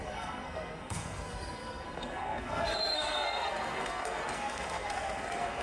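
A volleyball struck once with a sharp smack about half a second in, likely the serve. It comes over a steady babble of crowd and player voices that swells louder about two and a half seconds in.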